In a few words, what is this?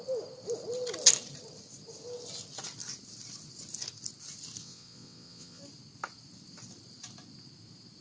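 owl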